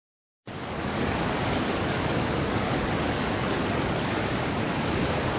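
Steady rushing of a waterfall, cutting in suddenly about half a second in.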